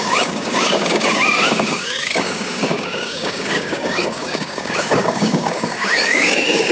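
Losi LMT radio-controlled monster trucks running flat out side by side: their brushless electric motors whine, rising in pitch as they accelerate, once early on and again near the end, with knocks and tyre noise from the dirt track.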